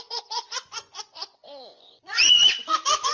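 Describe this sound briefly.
High-pitched giggling laughter: a squeal.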